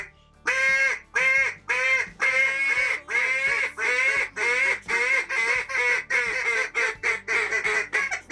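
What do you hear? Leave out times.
Two hand-blown duck calls sounding together in a calling routine, imitating mallard hen quacks.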